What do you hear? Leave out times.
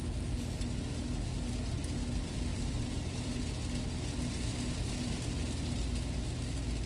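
Steady engine and road noise heard inside a Toyota Kijang cruising on a rain-soaked highway, with its tyres on the wet road and heavy rain on the car.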